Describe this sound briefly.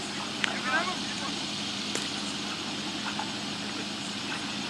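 Steady low hum and hiss of the open ground.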